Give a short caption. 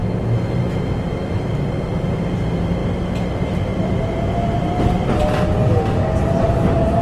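Keikyu New 1000 series electric train heard from inside the passenger car while running.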